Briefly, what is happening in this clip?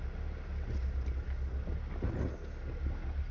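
Jeep engine idling with a steady low rumble, with a few brief knocks over it.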